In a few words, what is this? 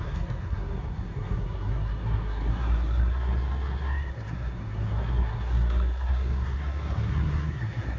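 truck engine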